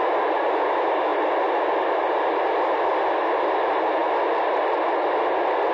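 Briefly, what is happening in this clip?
Steady hiss of an FM radio receiver with its squelch open on the PO-101 satellite downlink, no voice coming through. The noise is narrow, as through a radio speaker, with no low end.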